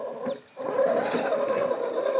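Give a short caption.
A 1/8-scale RC crawler's brushed 550 electric motor and geared drivetrain whine under changing throttle as it crawls over rocks, the pitch rising and falling. A thin high steady whine sits above it, and the sound drops out briefly several times.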